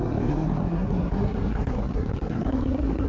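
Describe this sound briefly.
Motorcycle engine, a Kawasaki ER-5 parallel twin, heard on the ride with wind rushing over the microphone.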